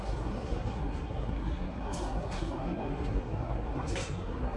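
Café background noise: a steady low rumble, with two short clicks about one and a half and three and a half seconds in.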